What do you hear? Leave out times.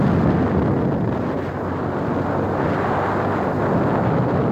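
Wind rushing over the microphone of a riding motorbike, with the bike's running and road noise beneath. The rush swells and eases now and then.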